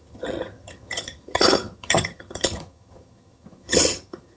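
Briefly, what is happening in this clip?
Makeup containers clicking and knocking against each other as they are rummaged through and picked up: a string of short sharp clacks.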